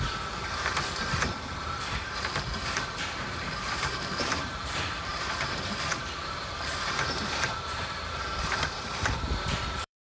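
Small vertical drilling machine running steadily, with irregular sharp clicks and knocks as short copper tube pieces are loaded into its fixture and machined.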